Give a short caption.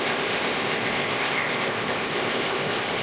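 Steam-driven vintage sawmill sawing a log on its travelling carriage.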